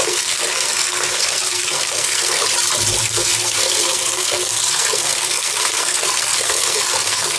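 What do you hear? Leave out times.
Water pouring steadily into a bucket, an unbroken splashing rush.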